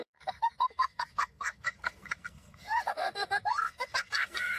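A young boy laughing hard: a rapid string of short, high-pitched laughs whose pitch rises and falls, starting just after a brief drop-out in the sound.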